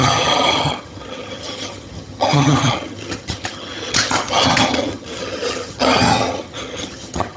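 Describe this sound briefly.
A man breathing hard against the burn of the Paqui One Chip.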